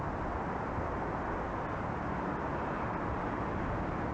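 Steady outdoor background noise: an even low rumble with no distinct events.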